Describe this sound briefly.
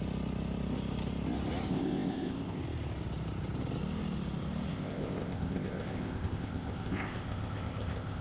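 Enduro dirt bike engine running.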